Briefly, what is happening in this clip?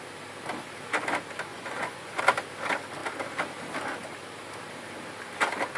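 Metal tweezers clicking and scraping against a plastic part on a shaft in a laser printer's side frame as it is pried loose. The clicks come in two runs of quick, irregular strokes.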